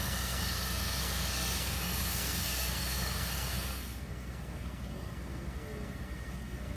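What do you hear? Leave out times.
Steady low drone of a jet airliner's cabin in flight.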